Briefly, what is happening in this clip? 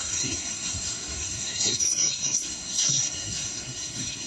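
Passenger train coaches rolling past on the rails.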